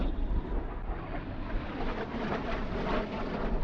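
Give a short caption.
Aero L-39 Albatros jet trainers flying their display, a steady loud rush of turbofan jet noise.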